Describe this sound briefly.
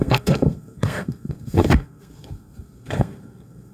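A plastic water-filter pitcher and its packaging being handled.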